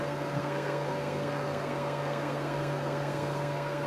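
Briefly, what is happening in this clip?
Steady electrical hum with a light hiss, held on a few fixed tones.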